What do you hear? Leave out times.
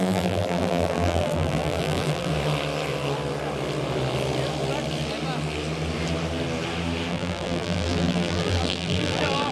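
Speedway motorcycles racing: a pack of four 500cc single-cylinder speedway bikes running flat out around the track, their engine pitch rising and falling again and again as they go down the straights and through the bends.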